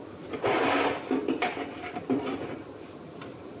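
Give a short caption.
Plastic screw cap twisted off a gallon jug of vinegar.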